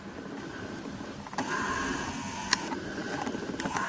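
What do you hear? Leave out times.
A fox howling.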